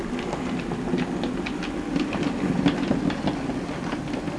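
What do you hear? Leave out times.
Hornby K1 OO-gauge model steam locomotive running along the track: a steady electric-motor whirr with quick clicking of the wheels over rail joints and points.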